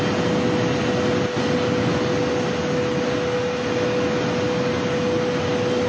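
TGV V150 high-speed train running flat out at about 553 km/h: a steady rushing noise with a constant mid-pitched whine held throughout.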